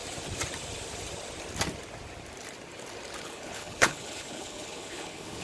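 Clear plastic bag crinkling as its tied neck is cut open with a small knife, with three sharp snaps, the loudest about four seconds in, over a steady background hiss.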